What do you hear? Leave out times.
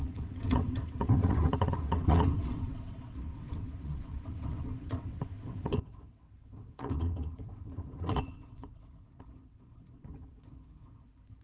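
Chain link fence and plastic quick-release bar clamps being worked by hand: scattered clicks, rattles and scrapes of wire and clamp parts as the clamps are repositioned on the fence.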